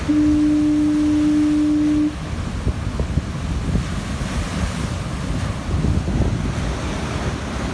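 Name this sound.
foghorn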